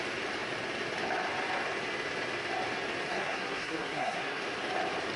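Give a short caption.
Bottle labelling machine running: a steady mechanical clatter of the conveyor and labelling mechanisms, with brief faint tones coming and going.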